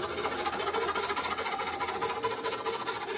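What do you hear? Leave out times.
Lathe cutting tool squealing against the edge of a thin metal stove-frame ring spinning in the chuck: a steady squeal over fast rattling chatter.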